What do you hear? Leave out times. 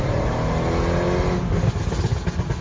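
Mercedes C55 AMG's 5.4-litre V8 revved repeatedly through its quad-tip exhaust.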